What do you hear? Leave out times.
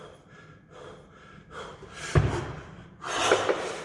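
Man breathing hard in forceful, rhythmic exhales and gasps while doing double kettlebell long cycle with two 24 kg kettlebells.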